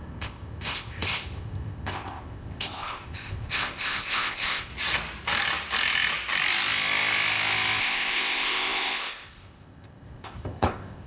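A cordless power tool runs steadily for about three seconds, driving the new 17 mm nut down onto a leaf spring's center bolt, then stops abruptly. Before it comes a series of short metallic clicks and clacks as the nut is started and the tool is set on it.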